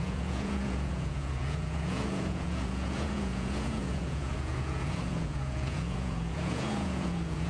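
Diesel engines of a CAT skid steer and a stuck Ford F250 flatbed running hard in a mud recovery. A heavy low drone is topped by a tone that rises and falls in pitch about once a second.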